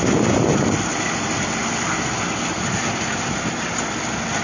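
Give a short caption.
Tractor-driven thresher running steadily while dry bean plants are fed through it: a constant rushing noise of the threshing drum and chaff over a low engine hum.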